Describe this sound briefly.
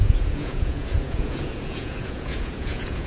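Steady high-pitched chirring of insects.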